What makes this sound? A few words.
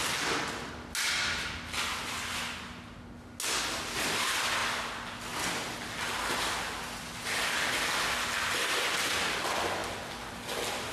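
plastic bag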